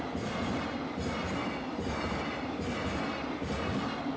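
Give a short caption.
Fast freight train of container wagons passing close by, the wheels clattering over the rail joints in a quick, steady rhythm.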